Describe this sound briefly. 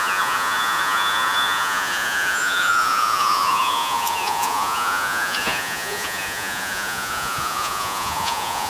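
Emergency vehicle siren.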